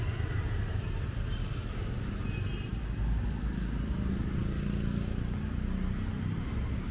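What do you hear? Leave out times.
Street traffic.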